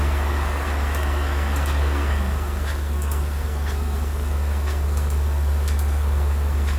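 Computer mouse clicking: a dozen or so short, sharp clicks at irregular intervals. A steady low electrical hum runs beneath them, and a soft hiss fades out a little under two and a half seconds in.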